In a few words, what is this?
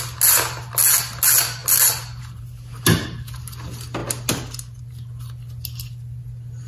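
ignition coil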